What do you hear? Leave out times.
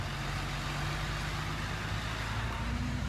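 Heavy truck's diesel engine running under way, heard from inside the cab with road noise.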